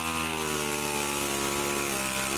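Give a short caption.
Two-stroke petrol brush cutter running at working speed.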